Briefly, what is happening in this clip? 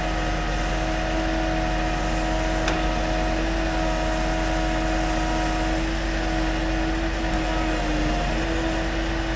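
Timber truck's diesel engine running at a steady raised speed to power its truck-mounted crane, a constant hum with a low rumble whose pitch dips slightly several times as the crane works.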